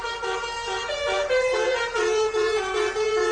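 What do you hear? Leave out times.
Basuri telolet multi-tone bus horn played from a pianika-style keyboard, sounding a quick tune of changing notes.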